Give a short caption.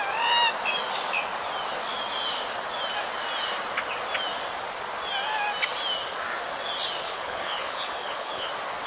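Pond-side chorus of small birds chirping over a steady high insect trill.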